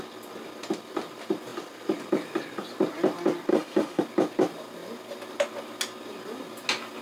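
Light metallic clicking and tapping from hand work in an electrical breaker panel: a quick run of clicks, about four a second, loudest around the middle, with scattered single clicks before and after.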